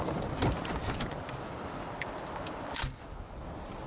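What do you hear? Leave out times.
Handling noise from a pump-action shotgun and gear.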